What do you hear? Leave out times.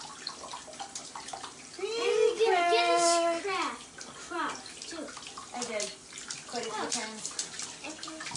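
Hand-held shower spray running over a Moluccan cockatoo in a bathtub, with the cockatoo's high, chattering voice coming in several bouts over the water.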